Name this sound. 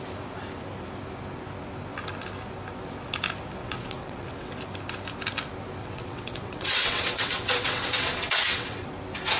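bolts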